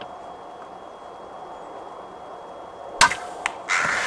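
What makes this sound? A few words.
air rifle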